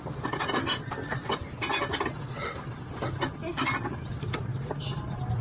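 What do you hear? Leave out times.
Irregular metallic clicks and clinks of hand tools and parts being worked during engine repair, over a steady low hum.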